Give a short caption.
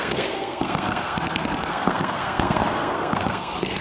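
Blank-firing rifles and a belt-fed machine gun in a staged WWII firefight: irregular single shots and rapid bursts of gunfire, crackling on with little pause.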